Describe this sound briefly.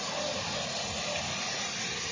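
Waterfall rushing.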